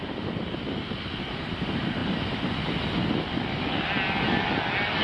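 BAe Avro RJ85 jet climbing out after takeoff, its four turbofan engines at takeoff power making a steady low rumble. A wavering high whine from the engines comes in about four seconds in.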